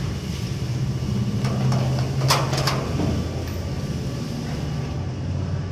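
Steady low engine hum, with two sharp clanks from a steel bar gate about half a second apart midway through.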